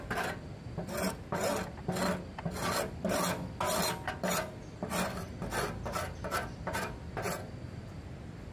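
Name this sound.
scraping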